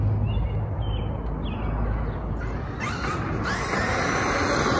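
Outdoor street ambience with a few short bird chirps, then from about three seconds in a rushing noise rising steadily in level: the electric Traxxas E-Revo 2.0 RC monster truck driving on pavement and coming closer.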